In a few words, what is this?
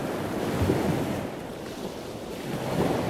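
ocean surf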